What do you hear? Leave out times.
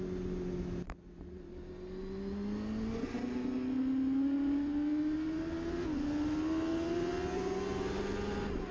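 Motorcycle engine heard from an onboard camera on a track lap.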